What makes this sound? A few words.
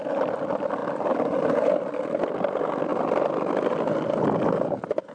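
skateboard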